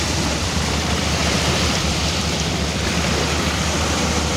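Small sea waves washing in and breaking on a sandy shore among rocks: a steady rush of surf with a low rumble underneath.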